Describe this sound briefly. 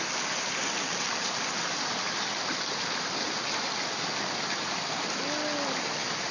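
Steady rushing and splashing of a small waterfall pouring into a pool, with a few faint, brief sounds over it.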